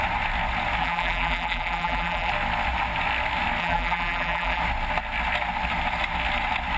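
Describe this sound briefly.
Light aircraft's piston engine and propeller running steadily at low power as the plane taxis across lake ice, a constant loud drone with no change in pitch.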